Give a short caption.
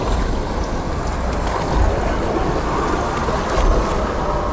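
Floodwater sloshing and splashing steadily around the wheels of cycle rickshaws wading through a flooded street.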